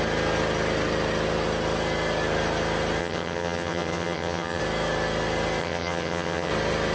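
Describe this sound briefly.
John Deere Z255 zero-turn mower's engine running steadily just after starting, with the rear wheels raised so the sealed Hydro-Gear transmissions turn them unloaded to bleed air after an oil change.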